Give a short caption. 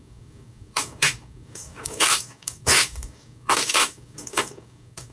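Handling noise: a string of short rustling and scraping sounds, irregular and without pitch, with quiet gaps between them.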